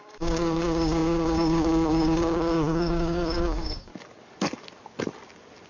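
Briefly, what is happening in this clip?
A bee buzzing close by.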